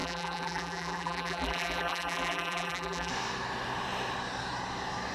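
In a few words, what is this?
motor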